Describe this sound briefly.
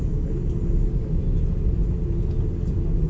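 Steady low rumble inside the cabin of an Airbus A330-900neo taxiing, its Rolls-Royce Trent 7000 engines at low taxi power and the airliner rolling along the taxiway.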